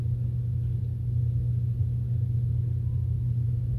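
A steady low hum that holds one level, with no other events.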